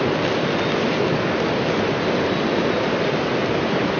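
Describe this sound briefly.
A swollen river rushing steadily, running high after recent rain. A few faint clicks sit on top.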